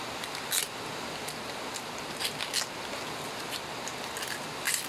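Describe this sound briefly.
Crisp leaves being peeled and torn off a head of green cabbage by hand: irregular sharp snaps and crackles over a steady hiss.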